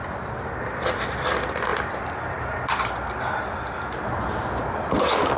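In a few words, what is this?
bag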